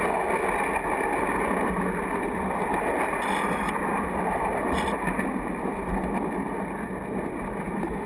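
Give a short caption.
A large-scale model railway car rolling along its track, heard from inside the car as a steady rattling rumble.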